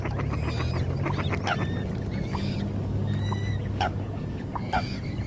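Waterfowl calling: a busy mix of short honks and high, gliding chirping calls, over a steady low background hum.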